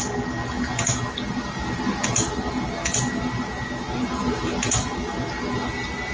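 Computer mouse clicking: five quick pairs of clicks, spaced about a second apart, with near silence around them.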